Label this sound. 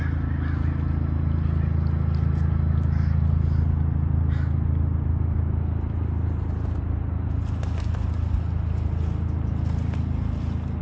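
bird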